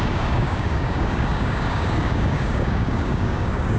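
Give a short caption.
Steady road and traffic noise from a vehicle driving through city traffic: a continuous rushing drone, heaviest in the low end, that holds level throughout.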